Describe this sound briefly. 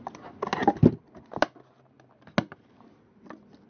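Cardboard trading-card boxes being handled and set down on a tabletop: scattered knocks, taps and short scrapes.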